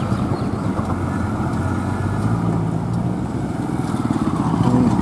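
A heavy Tata tanker truck's diesel engine running steadily as it crawls along a rough dirt road, mixed with the engines of motorcycles passing close by.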